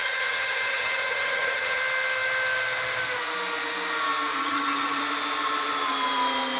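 Bosch GSB 185-LI 18 V cordless drill driver driving a 1/4 × 80 hex-head screw, its motor running with a steady whine. From about two and a half seconds in, the whine slowly falls in pitch as the motor slows under the growing load.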